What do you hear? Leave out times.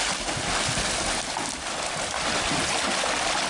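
Steady splashing and churning of water from a swimmer's legs kicking, with no arm strokes, in an outdoor pool.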